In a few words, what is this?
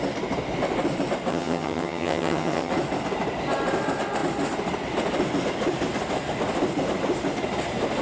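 passenger train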